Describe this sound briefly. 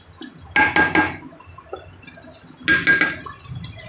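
Wooden spoon knocking against the side of a stainless steel pot while stirring noodles, a series of clinks in small clusters with the pot ringing briefly after each.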